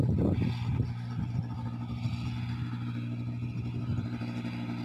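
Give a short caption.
Rice combine harvester engine running steadily.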